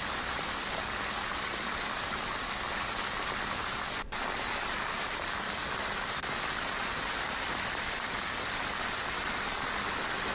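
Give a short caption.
Minced lemongrass, garlic and shallot sizzling in hot oil in a nonstick wok as a wooden spatula stirs them.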